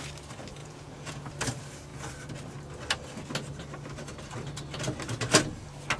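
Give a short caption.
Scattered light clicks and knocks of hands handling parts at an old truck's dashboard and steering column, over a steady low hum.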